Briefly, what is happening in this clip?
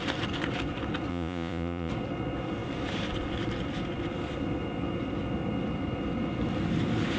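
1991 Volkswagen Vanagon being driven, heard from inside: a steady drone of engine and road noise with a few light clicks and rattles.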